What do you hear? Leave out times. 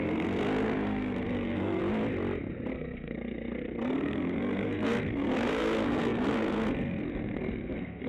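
Enduro motorcycle engine revving up and down while riding a rough off-road trail, with the bike clattering over the bumps.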